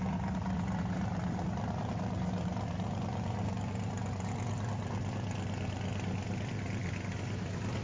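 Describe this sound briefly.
Hot rod engine idling, a steady, slightly pulsing exhaust note.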